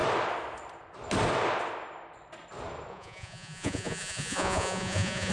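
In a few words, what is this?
pistol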